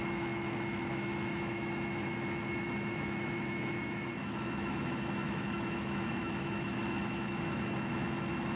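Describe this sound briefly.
Helicopter in flight, heard from inside the cabin: a loud, steady drone of turbine engines and rotor with a constant high whine.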